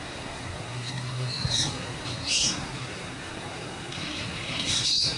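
Aviary parrots giving a handful of short, high-pitched chirps and calls, the loudest about four and a half seconds in, over a faint steady low hum.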